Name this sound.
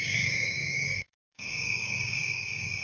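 insects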